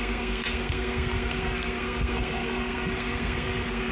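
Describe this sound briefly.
Steady hum of a small electric fan, with light clicks of a plastic nail-care kit case and its clipper, tweezers and file being fitted back into place by hand.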